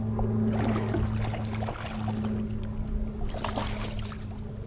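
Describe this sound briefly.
Water sloshing and splashing at the side of a kayak as a hooked redfish is scooped into a landing net, with a few light clicks and a steady low hum underneath.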